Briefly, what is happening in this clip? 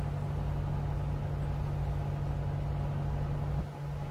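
Tugboat's diesel engines running steadily while towing a coal barge: a constant low drone with a pulsing throb beneath it.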